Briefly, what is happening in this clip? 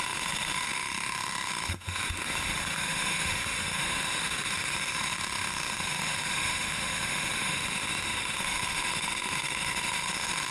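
Stock four-stroke kart engine running hard at racing speed, heard from on board the kart.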